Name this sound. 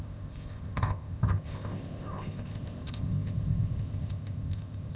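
metal parts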